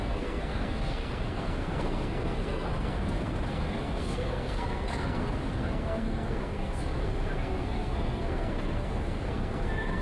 London Heathrow airport, Terminal 5, waiting for departure, walking around
(Sony D50, OKM2)